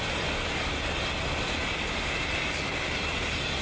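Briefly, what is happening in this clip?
Ore ship-loading machinery running with a steady, dense mechanical noise and hiss.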